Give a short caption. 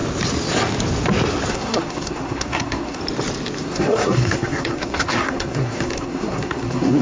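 Scattered light metallic clicks, taps and scrapes of bolts being handled and threaded by hand into an engine's intake manifold.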